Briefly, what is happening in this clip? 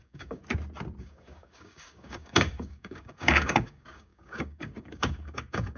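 Plastic interior trim panel being worked into place by hand.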